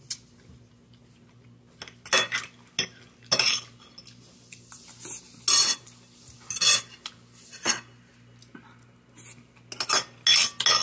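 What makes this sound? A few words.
cutlery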